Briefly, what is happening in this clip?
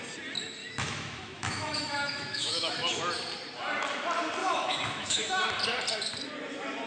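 Game sounds in a gymnasium.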